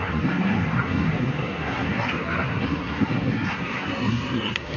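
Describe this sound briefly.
Soundtrack of an 8D theatre show playing loudly through the hall's speakers: a continuous rumbling, rushing ride noise with voices mixed in.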